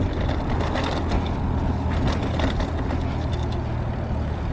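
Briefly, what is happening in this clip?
Mountain bike descending a steep, rough dirt trail: a steady low rumble of tyres over dirt and rock, with the bike rattling and knocking over bumps.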